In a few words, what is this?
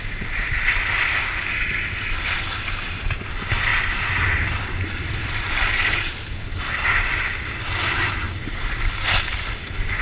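skis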